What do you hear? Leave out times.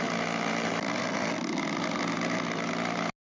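Two-stroke chainsaw engine running steadily at idle just after starting.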